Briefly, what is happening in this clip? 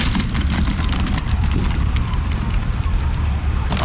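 Outdoor street noise, steady rumble and hiss with passing traffic, while a manual wheelchair rolls along the footpath and road.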